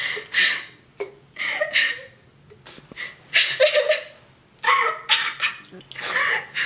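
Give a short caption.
A girl crying.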